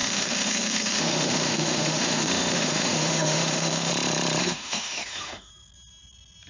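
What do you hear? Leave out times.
Starter motor spinning over the GO R/C 28R prototype gasoline engine of a 1/8 RC truggy in two long bursts.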